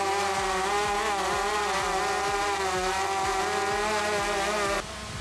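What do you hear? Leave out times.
Quadcopter drone's electric motors and propellers running up close.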